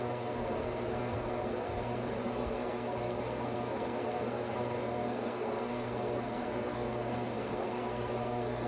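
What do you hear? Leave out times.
Steady hum of a running motor or fan, with a low buzzing tone that does not change.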